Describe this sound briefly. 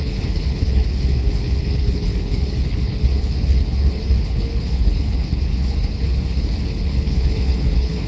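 Airbus A320 cabin noise on the ground: a steady low rumble from the engines and airframe with one steady droning hum that wavers only slightly in pitch.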